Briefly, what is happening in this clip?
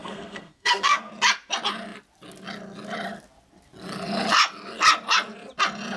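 Icelandic sheepdog puppies growling and yapping in play while tugging on a leash.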